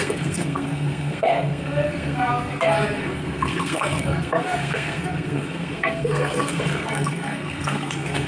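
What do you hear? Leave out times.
Water sloshing as a ladle stirs dal in a pressure cooker, with several sharp knocks of the ladle against the pot.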